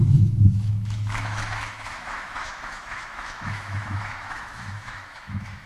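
Light applause from a small audience, starting about a second in and going on steadily, with a few low footsteps on the stage.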